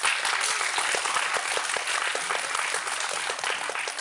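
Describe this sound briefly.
Audience applauding.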